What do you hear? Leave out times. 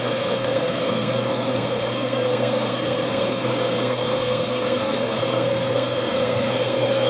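Metal lathe running steadily while a cutting tool turns down the face of a steel motorcycle magneto housing, curling off chips.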